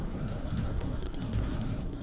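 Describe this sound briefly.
Diesel engine of a Mercedes-Benz Citaro city bus running, its drone rising and falling in level several times as the load changes, with a few short knocks.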